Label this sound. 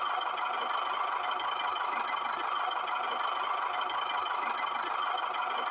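toy motor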